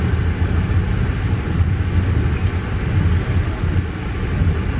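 Steady low rumble of an Amtrak Surfliner passenger train under way, heard inside the coach.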